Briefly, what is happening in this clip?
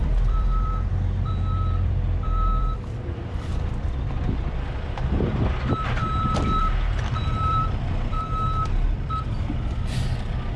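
Dump truck backing up.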